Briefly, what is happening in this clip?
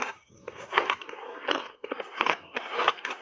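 Mouthfuls of crunchy shaved ice dusted with matcha powder being bitten and chewed, an irregular run of crunches with short pauses between them.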